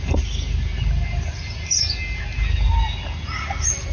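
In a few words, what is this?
bird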